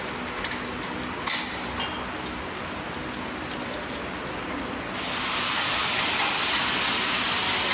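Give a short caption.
A wrench clinking against the bolts and stainless steel frame of a conveyor as it is assembled: a few scattered knocks.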